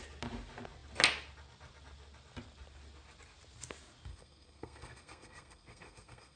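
Coloured pencils scratching on paper, with a few light clicks and taps. A short, loud, breathy whoosh comes about a second in.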